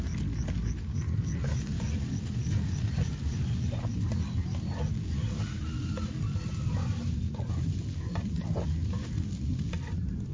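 Egg and chopped garlic sizzling in oil in a cast iron skillet, with a spatula scraping and tapping the pan as the egg is broken up and scrambled; the clicks come mostly in the middle of the stretch.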